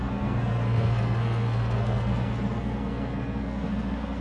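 Yanmar YH850 combine harvester's diesel engine and threshing machinery running with a steady low drone as the machine drives into standing rice to cut it.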